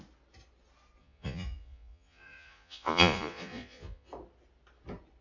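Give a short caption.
Wooden boards being handled: on and off rubbing, sliding and scraping of wood on wood, with a few sharper knocks.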